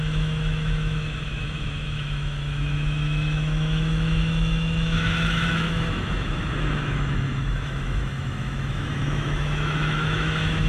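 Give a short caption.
Suzuki GSX-R750's inline-four engine under way, its note falling and rising repeatedly as the throttle is rolled off and back on through a string of bends, with wind rushing on the microphone.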